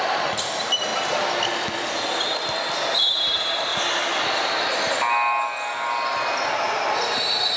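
Basketball game sounds in a gym: a ball bouncing on the court, with players' and spectators' voices echoing around the hall.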